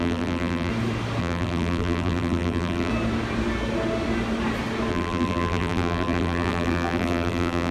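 New York City R160 subway train standing at a station platform with its doors open, a steady hum from its running equipment over the general rumble of the station.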